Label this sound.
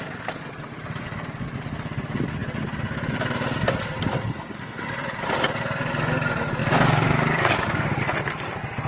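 engine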